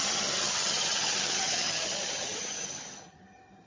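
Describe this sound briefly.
Shop-built 2x48-inch belt grinder, driven by a 2 hp three-phase motor through an inverter (VFD), running steadily at speed with no workpiece on the belt.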